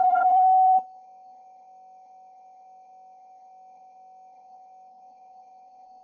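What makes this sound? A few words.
chime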